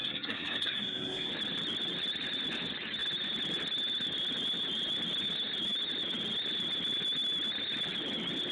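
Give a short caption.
Loud wind noise from a Keikyu New 1000 series electric train running at speed, with a steady high whistle held throughout over a rushing rumble.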